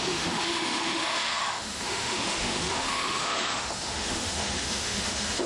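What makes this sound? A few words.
steam locomotive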